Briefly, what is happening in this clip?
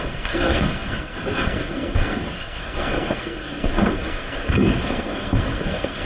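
Footsteps over rubble and scattered debris on a floor.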